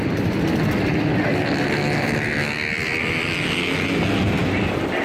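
Steady, loud engine noise from vehicles, with a higher-pitched swell about halfway through that then eases off.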